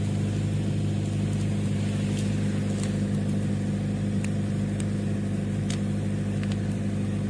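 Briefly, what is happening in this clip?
A steady low engine hum, even throughout, with scattered sharp crackles from a small wood campfire.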